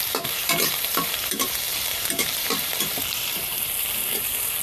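Chopped onion frying with a steady sizzle in hot mustard oil in a kadhai as it is stirred, the stirring utensil scraping and knocking against the pan irregularly, two or three times a second.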